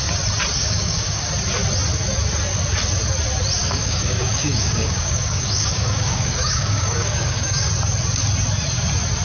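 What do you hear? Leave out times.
Steady high-pitched insect drone of outdoor ambience.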